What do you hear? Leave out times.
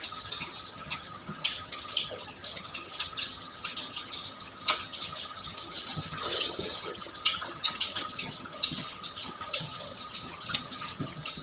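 Close-miked wet eating sounds: fingers squishing rice and potato gravy against a steel plate, with chewing and lip smacks coming as many small irregular clicks.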